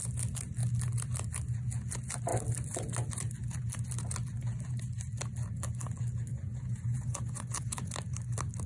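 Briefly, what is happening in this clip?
Holland lop rabbit biting and chewing a romaine lettuce leaf: rapid, irregular crisp crunches and tearing of the leaf, over a steady low hum.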